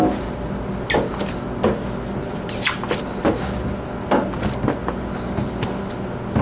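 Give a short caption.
A large mass of pizza dough is pressed, folded and turned by gloved hands on a stainless steel table, giving irregular soft thumps and slaps. A steady low hum sits underneath.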